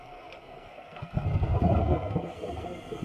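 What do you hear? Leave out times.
Scuba regulator breathing heard underwater.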